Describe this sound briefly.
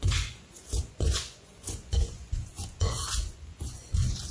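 Hands kneading soft, sticky bread dough enriched with olive oil in a glass bowl.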